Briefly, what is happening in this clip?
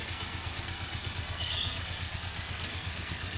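An auto-rickshaw's small engine idling with a steady low drone, over the continuous rush of a flooded river.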